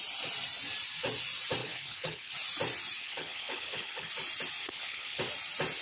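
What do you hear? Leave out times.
Gas torch flame hissing steadily while melting lead onto a battery terminal post.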